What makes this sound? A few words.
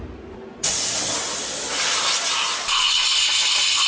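air blow gun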